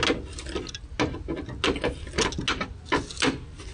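A series of irregular sharp clicks and knocks, about a dozen in four seconds, over a steady low rumble.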